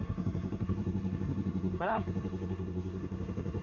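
Yamaha YZF-R3's parallel-twin engine idling steadily at a standstill, an even low pulsing throb.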